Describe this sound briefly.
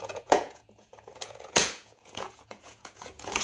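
Cardboard box insert and paper packaging of a new action camera being handled and pulled apart by hand.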